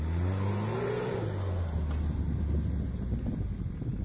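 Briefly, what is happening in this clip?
Off-road vehicle engine revving under load.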